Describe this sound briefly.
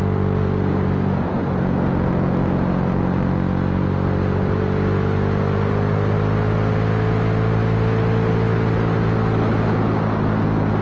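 Yamaha Lagenda 115Fi's single-cylinder four-stroke engine running under way.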